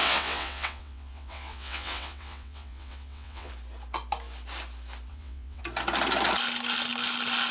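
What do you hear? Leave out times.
Singer 66 sewing machine's electric motor running as it stitches a seam through the fabric of a leaf drag bag.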